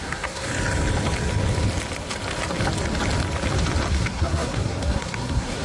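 Golf cart's small tyres rolling over a sandy gravel path: a steady crunching and crackling of grit under the wheels over a low rumble.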